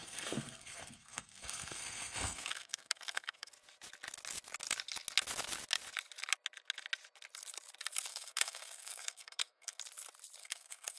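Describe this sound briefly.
Cardboard product boxes being opened and kraft packing paper crinkled and torn as it is unwrapped, with irregular clicks and light knocks from the items being handled and set down.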